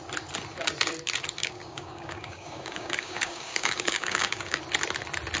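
Plastic snack packet crinkling and crackling in the hands as it is handled and opened, in a run of irregular small crackles.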